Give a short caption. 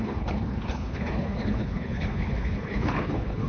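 Steady low rumble of road traffic and heavy vehicles, with scattered knocks and clatter.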